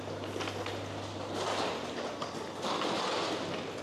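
Indoor hall background noise while walking, over a steady low hum, with louder noisy swells about two and three seconds in.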